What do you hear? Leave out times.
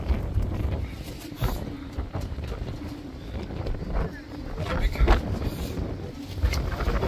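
Wind buffeting the phone's microphone in gusts, a rough low rumble throughout.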